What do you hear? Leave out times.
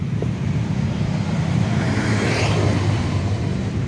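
Street traffic noise.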